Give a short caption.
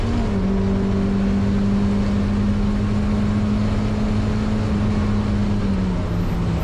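Mazda MX-5 race car engine running hard on track. Its pitch climbs steadily through each gear.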